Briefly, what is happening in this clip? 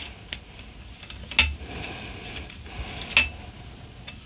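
A 5 mm hex driver unscrewing the factory regulator from an FX Impact M3 air rifle, with irregular metallic clicks and scrapes from the tool and the threaded parts, and hands handling the rifle and regulator.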